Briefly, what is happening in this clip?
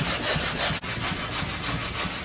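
Hand air pump inflating an inflatable kayak through a hose.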